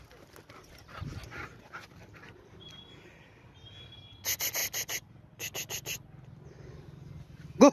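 German Shepherd puppies panting and scuffling on a dirt track. A little after the middle come two quick runs of high-pitched squeaky yips, and near the end one short, loud yelp that rises in pitch.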